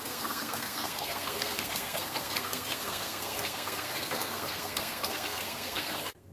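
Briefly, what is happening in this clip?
Fish curry simmering in a steel pan, a steady bubbling sizzle with fine crackles.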